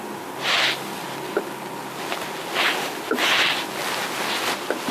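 A man's short, hissing breaths through the nose, four of them a second or two apart, with a few faint clicks in between.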